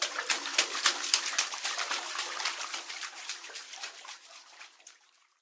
A fish swimming away with a fade out
Foleyd in my bathtub with some unfortunate echo
away, fade, fish, leaving, splash, splashing, swimming, water